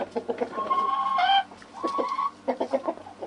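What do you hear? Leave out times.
Domestic hens clucking.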